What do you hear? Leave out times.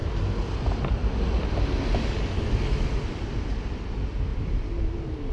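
Wind buffeting an action camera's microphone: a steady deep rumble with hiss above it.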